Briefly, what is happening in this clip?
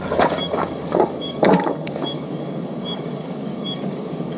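A cable-reel extension cord and tools being shifted and handled on the ground.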